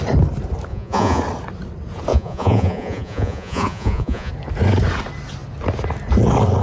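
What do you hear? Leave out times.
Treeing walker coonhound growling in play with a stuffed toy in its mouth.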